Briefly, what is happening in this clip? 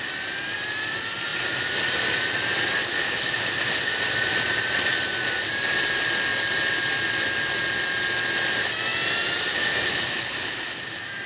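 Sport motorcycle engine revving, its pitch climbing again and again as it accelerates through the gears, with wind rushing over the onboard microphone.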